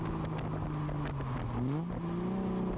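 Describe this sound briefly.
Ford AU Falcon's straight-six engine through Pacemaker extractors, a high-flow cat and a 2.5-inch catback exhaust with centre muffler, revving up and easing off again several times.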